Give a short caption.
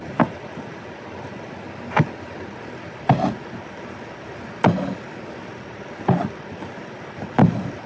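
Embroidery needle punching through cotton-linen fabric stretched taut in a hoop.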